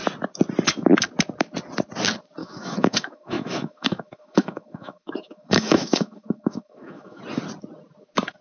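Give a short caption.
Handling noise.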